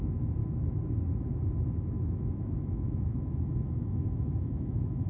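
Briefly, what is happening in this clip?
Steady low rumble of an airliner's jet engines and rushing air, heard inside the cabin at a window seat during the climb after takeoff, with a faint steady whine over it.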